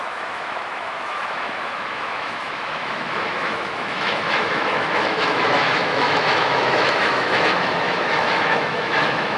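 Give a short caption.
Boeing 777-200ER's twin turbofan engines at takeoff thrust as the airliner lifts off and climbs away.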